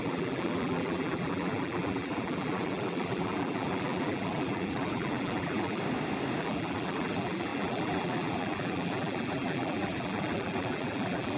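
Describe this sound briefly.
Victoria Falls on the Zambezi River: a steady rush of falling water, with a thin steady high tone running through it.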